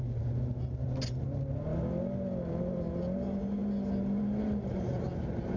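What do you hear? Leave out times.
Interior sound of a Mercedes 190E 2.3-16V rally car's 16-valve four-cylinder engine under hard throttle.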